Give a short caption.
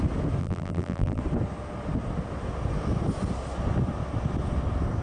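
Diesel engine of an HST Class 43 power car running as the train pulls away, a steady low rumble, with wind buffeting the microphone.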